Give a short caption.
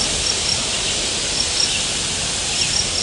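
Outdoor field ambience.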